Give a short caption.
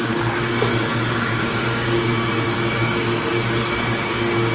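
A steady mechanical hum with several held tones, the sound of a running fan or motor.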